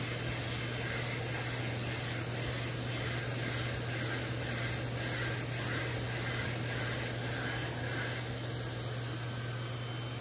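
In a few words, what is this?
hand dryer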